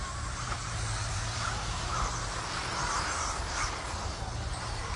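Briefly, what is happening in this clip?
Small RC racing trucks running on a dirt track, their motors whining in brief swells as they pass, over a steady low hum.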